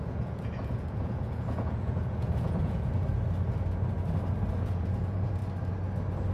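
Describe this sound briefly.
Scania Citywide CN280UB city bus driving along, heard from inside the cabin.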